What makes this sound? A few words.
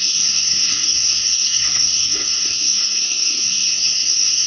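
insects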